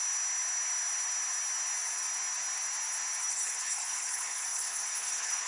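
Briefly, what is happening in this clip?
Mostly Printed CNC router's spindle running at full RPM with a single-flute end mill cutting 3.5 mm 6061 aluminium plate: a steady high whine over a hiss of cutting.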